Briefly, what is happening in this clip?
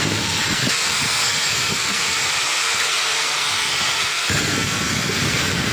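A power tool spinning a red non-woven abrasive wheel against the steel of a hammer head, with a steady whine and hiss.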